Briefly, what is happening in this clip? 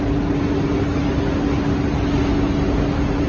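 Kawasaki–CSR Sifang C151A metro train standing at the platform, humming steadily with one constant low tone over an even rush of air-conditioning and equipment noise.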